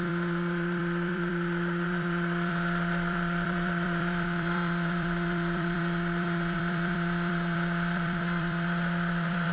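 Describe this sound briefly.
HobbyKing Cessna 182 1.5 m RC floatplane's electric motor and propeller running at steady cruise throttle, a constant whine over rushing air noise, heard from a camera on the airframe.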